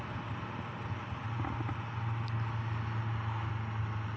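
Motorcycle engine running at a steady cruise, a low even hum under wind and road noise, pulling a little harder from about one and a half seconds in.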